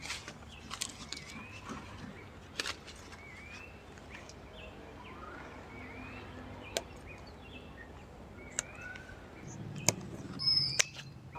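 A bird calling over and over, a short rising note repeated roughly once a second, with scattered light clicks. A louder rustle comes near the end.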